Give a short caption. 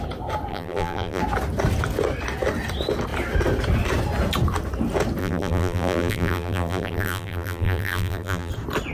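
Close-miked eating sounds.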